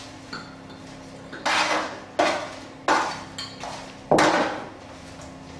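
A big spoon scraping and clinking against a roasting pan as chunks of roasted potato are stirred, in several separate strokes.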